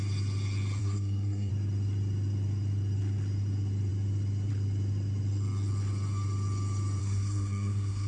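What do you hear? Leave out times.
Shoe repair finishing machine running with a steady low motor hum.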